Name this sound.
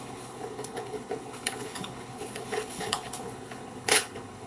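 hook tool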